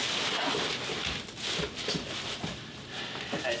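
Bubble wrap crinkling and rustling as a hard plastic pistol case is lifted out of a cardboard shipping box and unwrapped, with short knocks from the case and box.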